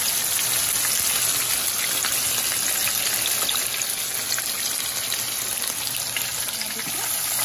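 Chicken chapli kebabs shallow-frying in hot oil in a pan: a steady sizzle with many fine crackles.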